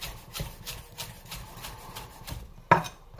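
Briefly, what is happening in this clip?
Knife finely chopping fresh coriander.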